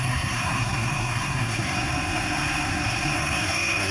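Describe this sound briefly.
Yamaha YZF-R6 inline-four engine pulling hard, heard from an onboard camera.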